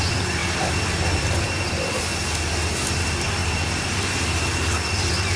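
Steady low hum with a thin, constant high-pitched tone above it, over a steady background hiss.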